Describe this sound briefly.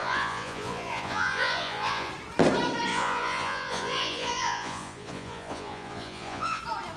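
Children shouting and calling out as they play a running game in a gym, their voices echoing.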